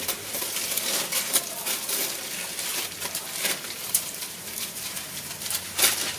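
Round Moroccan bread (khobz) being torn by hand: faint crackling of the crust with scattered small clicks, one sharper crack about five and a half seconds in.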